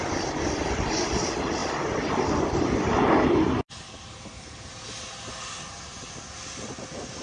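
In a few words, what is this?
jet engine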